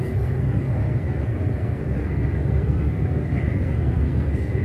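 Wind buffeting the microphone: a steady, rough low rumble.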